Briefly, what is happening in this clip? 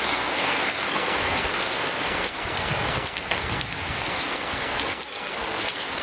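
Steady rain falling, a dense even patter of drops.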